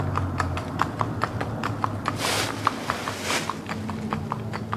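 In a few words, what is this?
horse hooves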